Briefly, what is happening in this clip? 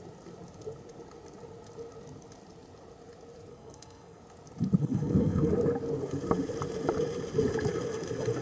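Underwater noise picked up by a diving camera.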